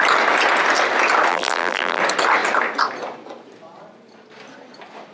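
Audience applauding, the clapping dying away about three seconds in.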